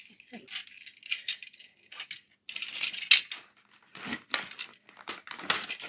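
Plastic toy train set parts and packaging being handled: irregular clattering, clicking and rustling, busier and louder in the second half.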